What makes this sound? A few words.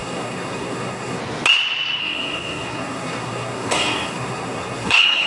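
baseball bat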